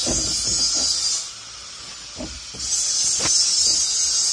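Angle grinder grinding steel: a high, hissing screech in two spells, the first stopping about one and a half seconds in and the second starting at about three seconds, with a few short knocks in between.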